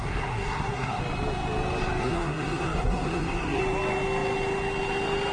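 Brushless electric motor and four-bladed propeller of an FMS F4U Corsair RC scale model in flight overhead: a steady whine that slowly rises a little in pitch.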